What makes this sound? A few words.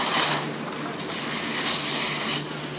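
skiing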